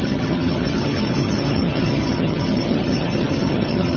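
A steady, unchanging engine-like drone from a running machine, with a constant high-pitched whine above it.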